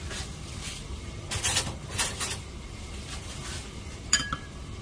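Metal spoon stirring a thick chili-powder seasoning sauce in a small ceramic bowl, making several short scrapes against the bowl. About four seconds in there is one sharp, ringing clink of the spoon on the bowl's rim.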